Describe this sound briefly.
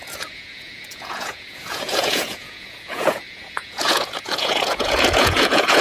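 Crickets chirping steadily while a tent is unpacked and spread on the grass: frequent short rustles and clicks of handling.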